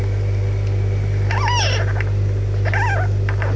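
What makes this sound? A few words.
kitten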